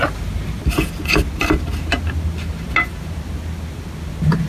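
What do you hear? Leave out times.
Screwdriver turning the bolt nuts that hold a hand plane's wooden rear handle to its cast-iron body.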